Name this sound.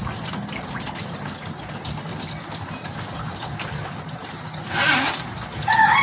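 rooster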